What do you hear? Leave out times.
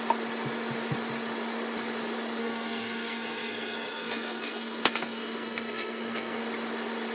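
Onions, carrots and celery sizzling in a cast iron skillet, with a spatula stirring and scraping against the pan now and then.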